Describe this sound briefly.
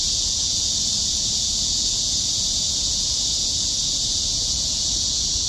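A loud, steady, high-pitched insect chorus that holds without a break.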